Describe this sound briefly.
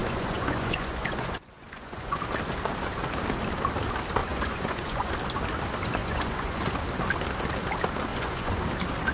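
Steady rain pattering, with many small drop ticks through an even hiss.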